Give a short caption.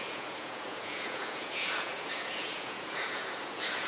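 Steady, high-pitched insect chorus, a continuous shrill trill that holds unchanged throughout.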